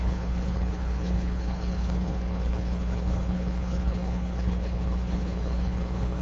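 Steady electrical mains hum on a livecam microphone, with a few faint, short, high chirps that come and go.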